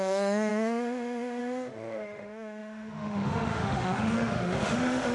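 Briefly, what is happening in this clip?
Super 2000 rally cars, among them a Peugeot 207 S2000, driven flat out one after another. Their naturally aspirated 2.0-litre four-cylinder engines rev high, the pitch climbing through each gear and dropping at each change or lift, with brief lulls between cars.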